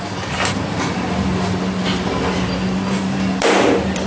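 A rubber balloon bursting over a candle flame: one loud, sudden pop near the end.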